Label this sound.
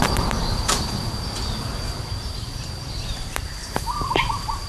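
ambience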